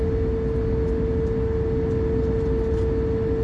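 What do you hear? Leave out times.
Airliner's underwing turbofan engine and the rush of air, heard from inside the passenger cabin: a steady, loud noise with one strong, unwavering hum running through it.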